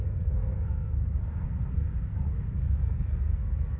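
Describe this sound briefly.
Steady low rumble with the drone of a Boeing Stearman biplane's radial engine as it flies overhead.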